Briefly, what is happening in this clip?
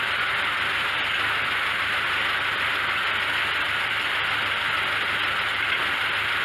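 Antique tractor engine idling steadily as the power unit for a circle sawmill.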